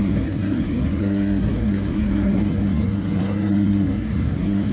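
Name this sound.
hum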